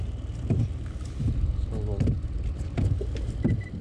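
Hollow knocks on a small boat's hull, about one every three-quarters of a second, over a low steady rumble.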